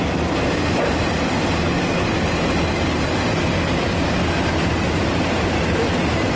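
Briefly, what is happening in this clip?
A freight train's autorack cars rolling past at close range: steady noise of steel wheels on rail, with a faint, thin high tone held above it.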